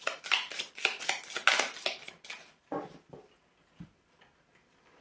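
A deck of oracle cards shuffled by hand, a rapid run of card-edge clicks lasting about two and a half seconds, followed by a few soft ticks and a single light tap about four seconds in as a card is set down on the cloth.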